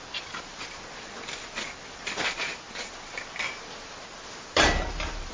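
Light clicks and taps of a glass bottle being handled, then a loud knock about four and a half seconds in as the bottle is set down on a metal can on a wooden counter, with low thudding after it.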